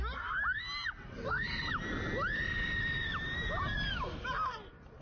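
Young women screaming as a slingshot ride launches them into the air: a few short high screams, then one long scream held for about two seconds, over a low rumble of rushing air.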